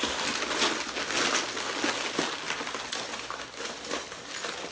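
White wrapping paper crinkling and rustling as a wrapped item is handled and unwrapped, with many small crackles, growing quieter toward the end.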